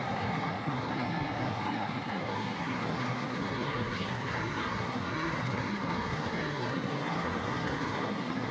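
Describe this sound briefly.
Steady mixed din of a large crowd and motorboat engines, with no single sound standing out.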